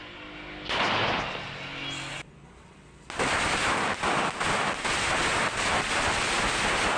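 A string of firecrackers going off in a rapid, continuous rattle of bangs from about three seconds in. Before it, about half a second in, there is a loud rushing hiss and then a brief lull.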